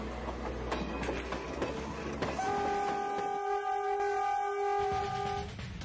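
Train running on the rails with a rumble and clatter, then its horn sounds one steady blast of about three seconds, starting about two and a half seconds in.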